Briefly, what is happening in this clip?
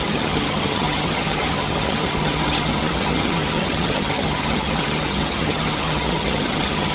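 Steady low background hum with hiss, unchanging throughout, with a few faint soft taps as a plastic set square is handled on a silicone mat.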